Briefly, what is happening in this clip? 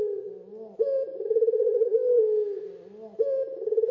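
Ringneck dove (Indonesian puter) cooing loudly.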